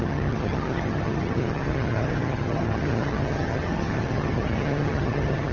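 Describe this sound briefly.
Steady low hum and even rumbling noise of a railway station platform, with a faint thin whine, from standing trains and station equipment.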